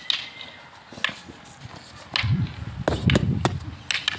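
Sharp slaps and knocks of trainees grappling on foam floor mats, with a low thudding stretch in the middle as bodies go down onto the mats.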